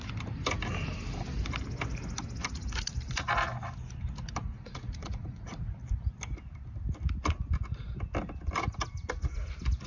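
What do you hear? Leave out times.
Scattered plastic clicks and small rattles of hands prying the plastic pieces of a seatbelt buckle housing and its wiring connector loose.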